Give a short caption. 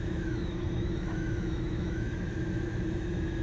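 Electric fishing reel's motor whining, its pitch rising and falling as the speed changes, over a steady engine drone from the boat.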